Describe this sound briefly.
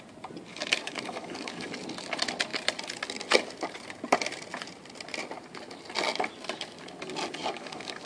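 Small plastic tricycle rattling and clicking as its hard plastic wheels roll over block paving, in uneven clusters of sharp clicks that come and go as it moves.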